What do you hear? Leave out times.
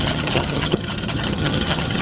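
Eglide electric skateboard rolling over asphalt: a steady rumble of wheels and deck with wind buffeting the microphone.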